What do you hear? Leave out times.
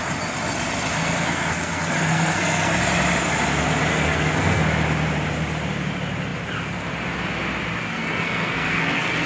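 1992 Mercedes-Benz 1422 truck's V6 diesel engine running as the truck drives and manoeuvres, its pitch rising and falling with the throttle and gear changes.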